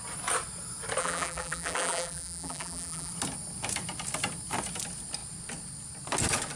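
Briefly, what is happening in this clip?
Irregular clicks, taps and scrapes of hands working a 10-3 electrical cable and small tools, as the cable's outer jacket is stripped back to free its wires, over a faint steady hum.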